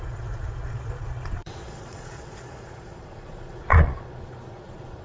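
A steady low hum that cuts off abruptly at about a second and a half, then a single loud, short thump, like a knock or bang, about four seconds in.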